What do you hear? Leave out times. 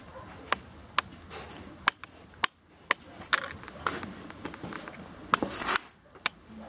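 German wirehaired pointer puppy tugging and mouthing a plush toy.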